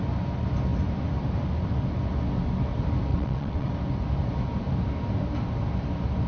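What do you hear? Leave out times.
Laminar flow cabinet's blower running, a steady low rumbling rush of air with a faint thin whine over it. A couple of faint light clicks from handling the syringes.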